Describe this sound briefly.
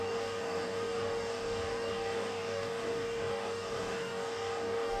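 Milling machine spindle motor switching on with a click and spinning up.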